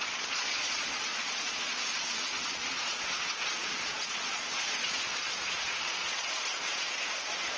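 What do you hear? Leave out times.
Heavy rain pouring in a violent windstorm: a loud, steady, dense hiss.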